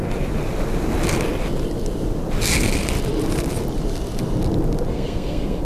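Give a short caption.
Wind buffeting an outdoor microphone: a steady low rumble.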